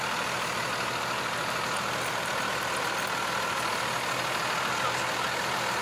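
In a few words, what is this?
vehicle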